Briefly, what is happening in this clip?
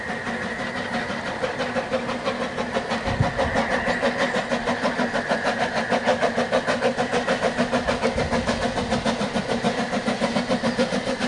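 Double Fairlie steam locomotive approaching, its rhythmic exhaust beats growing steadily louder.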